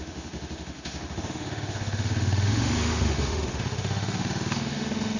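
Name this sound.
motorcycle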